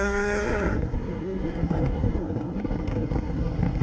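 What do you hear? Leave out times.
2012 Triumph Street Triple's three-cylinder engine on track, heard onboard over steady wind rush.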